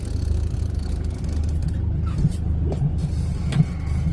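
Boat engine running steadily as a low, even drone, with a sharp click about three and a half seconds in.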